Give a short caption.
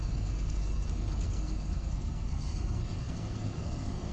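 Cabin noise of a LiAZ-5292.22 city bus under way.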